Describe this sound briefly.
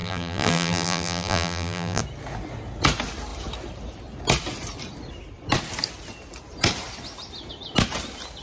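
Kent pattern bushcraft axe chopping into wood: a long series of sharp, irregularly spaced strikes, about twenty in all.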